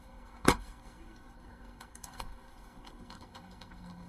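Computer keyboard typing: one sharp click about half a second in, then a few faint key taps, over a faint steady hum.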